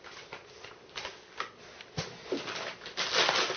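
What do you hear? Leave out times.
Pages of a paper instruction manual being flicked, a string of light ticks.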